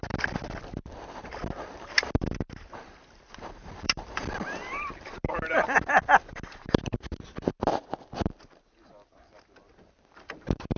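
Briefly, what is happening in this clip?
Scattered knocks and clatter of gear against an aluminium boat while a spinning reel is worked to bring in a hooked pike, with a landing net in use.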